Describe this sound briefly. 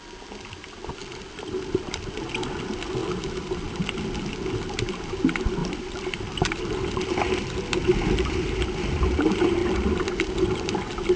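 Underwater sound picked up through a camera's waterproof housing.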